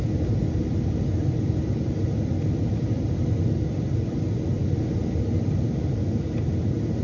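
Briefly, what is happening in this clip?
Cabin noise of a Boeing 737-800 in flight, heard inside the cabin over the wing: its CFM56-7B engines and the airflow make a steady low rumble with a faint hum.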